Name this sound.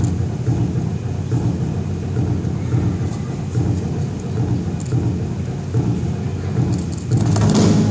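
breakfall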